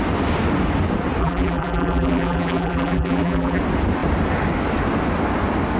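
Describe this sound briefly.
Heavy storm surf breaking over rocks, with strong wind gusting across the microphone.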